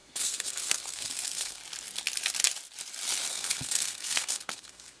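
Thin zip-lock plastic bag crinkling and rustling as it is handled and opened to get a small diecast toy car out. A dense crackle starts about a third of a second in and eases briefly near the middle.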